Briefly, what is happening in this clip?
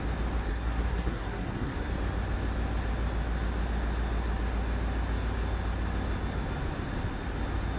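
A tugboat's diesel engines running steadily, a loud low rumble with a faint high whine above it.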